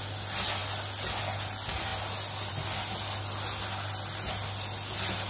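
Bread halwa frying in butter in a pot, a steady sizzling hiss, with a wooden spoon stirring through the thick mixture.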